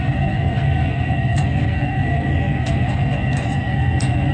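Steady low electrical hum, with a few faint clicks of a metal spoon and fork against a ceramic bowl as pempek is cut in its sauce.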